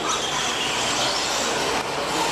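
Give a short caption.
Electric brushless RC stadium trucks racing on an indoor dirt track.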